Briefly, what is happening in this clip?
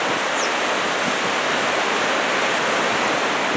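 Steady rush of ocean surf, waves breaking and washing in on a swell raised by an approaching typhoon, with wind on the microphone.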